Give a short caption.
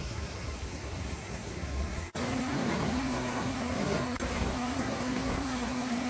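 Shallow river rushing over rocks in rapids.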